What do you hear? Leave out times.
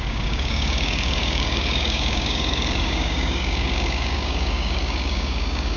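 Western Star 4800 dump truck's diesel engine running low and steady.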